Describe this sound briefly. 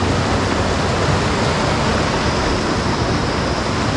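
Mountain stream rushing over boulders and small cascades: a steady, unbroken wash of water.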